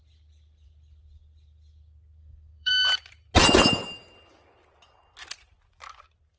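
A shot timer beeps once. About three-quarters of a second later a SIG P320 pistol fires two quick shots about a sixth of a second apart, and the hit steel target rings on with a single high tone after them. A couple of small clicks follow near the end.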